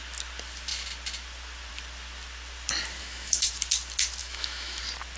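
A handful of short, sharp handling clicks about three to four seconds in, over a steady low hum.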